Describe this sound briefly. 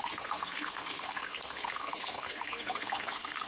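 A small forest stream trickling and babbling over rocks, with a steady high-pitched drone over it.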